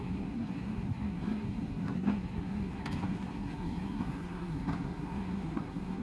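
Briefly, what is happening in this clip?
JCB 3DX backhoe loader's diesel engine running steadily while the backhoe arm works, with a few sharp knocks scattered through.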